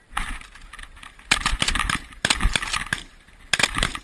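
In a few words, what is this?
shotgun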